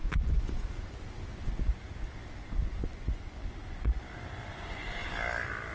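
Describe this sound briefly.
Bike-mounted action camera jolting over a rough road.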